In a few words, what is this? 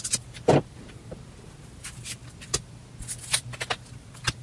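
dice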